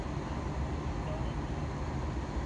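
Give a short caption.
Steady low jet-engine and airflow drone heard inside the cabin of an Airbus A321-200 climbing out after takeoff.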